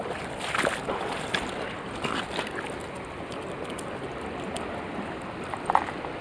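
Fast river current rushing steadily over a gravel bank, with a few short sharp sounds over it.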